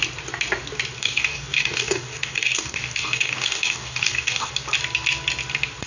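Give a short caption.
Mustard seeds spluttering and popping in hot oil in an aluminium pan.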